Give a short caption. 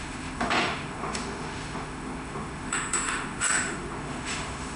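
A few faint metallic clicks and clinks as the steel oil pump drive sprocket is worked onto the splined primary shaft of a Honda CBX 1000 engine.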